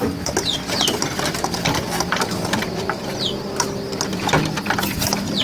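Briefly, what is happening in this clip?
Domestic pigeon cooing faintly, with scattered light clicks and taps.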